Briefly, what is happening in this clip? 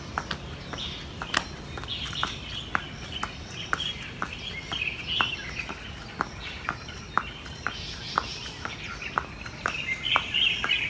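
Sneakers landing and scuffing on paving bricks in a quick, repeated rhythm as a person jumps and steps through an aerobic workout, with birds chirping throughout.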